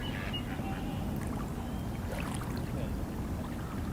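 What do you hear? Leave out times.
Small waves lapping at a lakeshore in a steady low wash.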